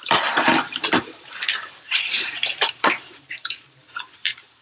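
Eating noises close to the microphone: fried chicken being picked out of a cardboard box, with rustling and chewing in crackly bursts over the first two and a half seconds, then a sharp click about three seconds in and a few small ticks.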